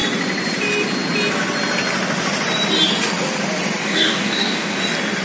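Steady hum of road traffic from a busy junction, with a few brief high tones scattered through it.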